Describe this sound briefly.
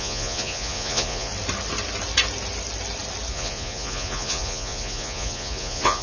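Idli pieces in tomato-onion chilli masala sizzling quietly in a kadai, with scattered small pops and clicks.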